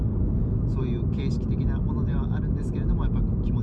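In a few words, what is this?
car interior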